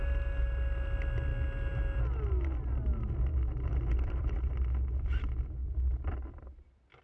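RC T-28 model plane's propeller motor, heard from a camera on the plane. It holds a steady high whine for about three seconds, then winds down, leaving a low rumble, and revs up again near the end.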